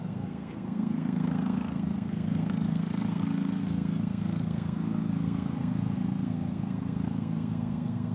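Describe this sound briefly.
A motor engine running.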